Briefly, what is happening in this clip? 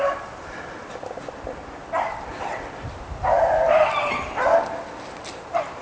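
Rabbit beagles baying.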